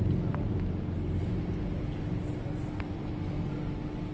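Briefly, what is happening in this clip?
A steady low mechanical hum with a few faint, sharp ticks.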